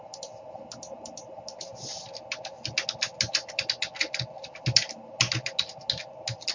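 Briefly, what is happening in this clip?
Typing on a computer keyboard.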